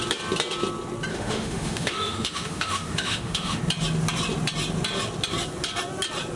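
Metal spatula scraping and clanking against a wok as rice is stir-fried, several strokes a second, over a steady sizzle from the hot pan.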